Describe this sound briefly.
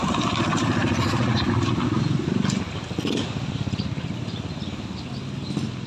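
A motorcycle engine running steadily.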